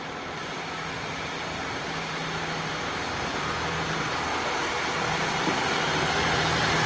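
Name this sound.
diesel train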